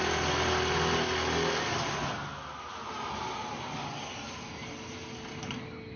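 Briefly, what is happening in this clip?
Chicago Electric power shear slicing through galvanized sheet metal.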